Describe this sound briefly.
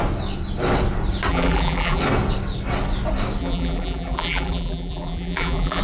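A few light taps and scrapes of a metal spoon on a plastic bowl as grated young coconut is scooped out.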